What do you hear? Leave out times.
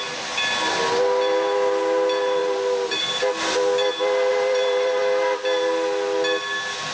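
New Hope & Ivyland No. 40 steam locomotive working slowly past with a steady hiss of steam.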